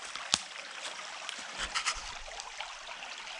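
Shallow creek running over stones, a steady rushing hiss of water. A sharp click comes under half a second in, and a few low bumps follow around the middle.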